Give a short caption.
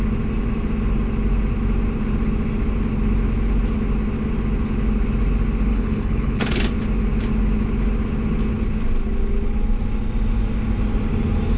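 Class 840 RegioSpider diesel railcar running along the line, a steady engine drone mixed with wheel and rail rumble.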